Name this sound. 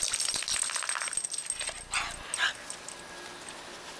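dog collar tag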